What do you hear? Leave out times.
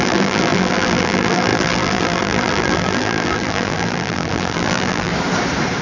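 Ice plant's crushing and conveyor machinery running loudly and steadily.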